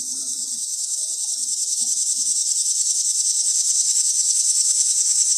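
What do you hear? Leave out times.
Male cicada giving its mating call close up.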